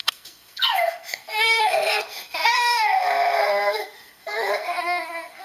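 A toddler crying in about four drawn-out wails with short breaks between them, starting about a second in; the first cry slides sharply down in pitch.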